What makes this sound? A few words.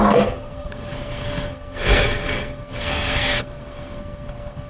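electric motor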